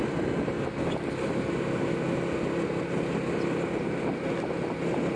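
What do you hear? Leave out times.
Motorcycle engine running steadily under way, mixed with rushing wind and road noise.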